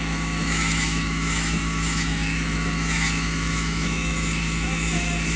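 Electric hair clippers running with a steady, even hum.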